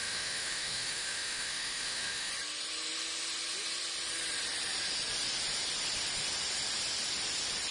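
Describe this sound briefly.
Electric angle grinder running with its disc grinding into the copper header of a finned boiler heat exchanger: a steady, loud grinding noise that dips briefly a few times as the disc eases off the metal.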